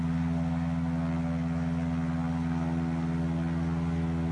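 Eos 150cc two-stroke paramotor engine and propeller running steadily at a constant speed, the engine still cold and not yet warmed up.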